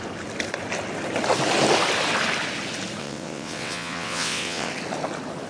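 Sea waves breaking and washing ashore in a small cove: a steady wash of surf, with one wave surging loudest about two seconds in and a smaller surge a couple of seconds later.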